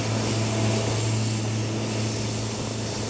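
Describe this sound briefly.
X 2800 diesel railcar running along the track, heard from an open window.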